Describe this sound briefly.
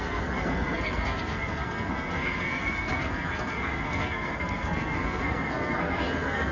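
Keisei 3400-series electric train running, heard from inside its driver's cab: a steady rumble of wheels on rail and running gear, with a faint wavering high whine above it.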